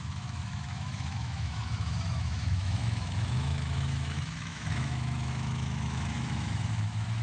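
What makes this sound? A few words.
monster truck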